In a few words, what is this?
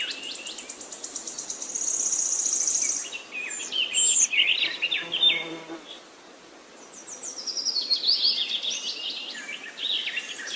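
birds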